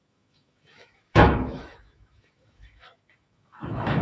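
A door banging shut once, about a second in, a sharp loud bang that dies away within half a second. Just before the end a longer, louder rush of noise begins.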